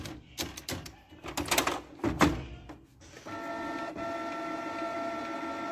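Plastic clicks and knocks from the Canon Pixma G3411 ink-tank printer as its cartridge area is handled and its cover shut. Then, almost three and a half seconds in, the printer's mechanism runs with a steady whine for about three seconds and stops sharply.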